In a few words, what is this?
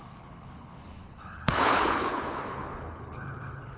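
shotgun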